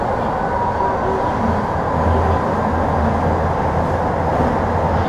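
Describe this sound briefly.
Kyoto Municipal Subway Series 50 train (Mitsubishi GTO-VVVF traction) running between stations, heard from inside the passenger car.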